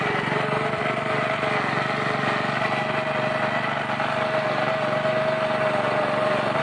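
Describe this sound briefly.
Small petrol engine of a homemade Loplosh vertical-tine rotary cultivator running steadily at working speed while it tills soil.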